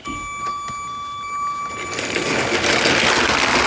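LEGO Power Functions motorized train setting off: a steady high electric whine for about two seconds as power is applied, then a growing rattling hum of the motor and plastic wheels running along the LEGO track as the train picks up speed.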